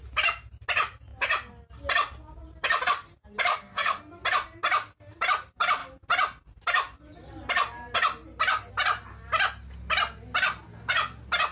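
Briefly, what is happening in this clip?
Green junglefowl calling.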